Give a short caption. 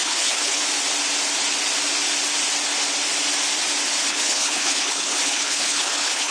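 PET bottle label separator and its feed conveyor running with bottles passing through: a steady, loud mechanical rush with a constant hum.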